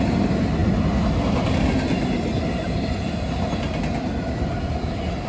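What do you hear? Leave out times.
Freight train of covered hopper cars rolling past on steel wheels.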